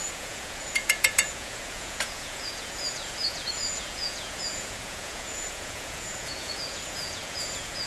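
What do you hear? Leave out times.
Small birds singing quick runs of repeated high notes over a steady background rush.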